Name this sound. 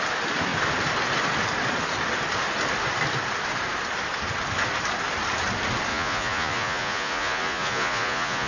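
rain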